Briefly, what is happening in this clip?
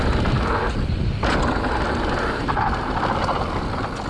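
Mountain bike riding along a dirt singletrack on Maxxis tyres (Assegai front, DHR II rear), picked up by a handlebar-mounted GoPro: a steady noise of tyres rolling over dirt, with a few brief louder knocks.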